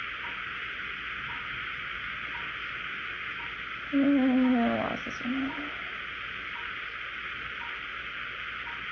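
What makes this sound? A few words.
humming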